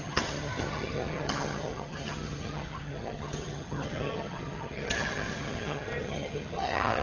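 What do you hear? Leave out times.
Badminton rackets striking shuttlecocks on several courts in a large gym.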